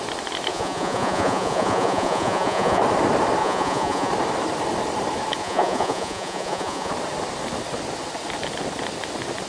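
Micro bus engine and tyres heard from a distance as a steady rumble while it drives past, with two sharp clicks about three and six seconds in.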